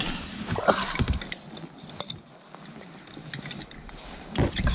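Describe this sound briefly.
Scattered knocks, clicks and rustles of a pike float rig and its line being handled from an inflatable kayak among reeds.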